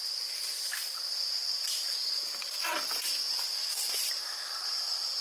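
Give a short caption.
Insects trilling steadily in one unbroken high drone.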